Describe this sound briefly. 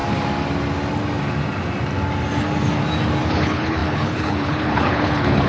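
A vehicle engine running steadily, a faint hum that wavers slightly in pitch over a constant rushing noise.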